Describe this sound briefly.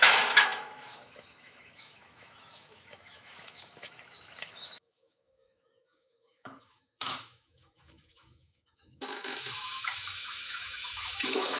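Roosters crowing and birds calling over a thin, steady high-pitched whine.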